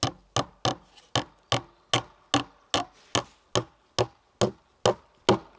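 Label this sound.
hammer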